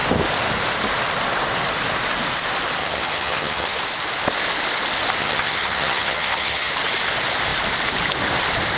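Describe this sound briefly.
Rushing water of a shallow river riffle, heard from a kayak running down it.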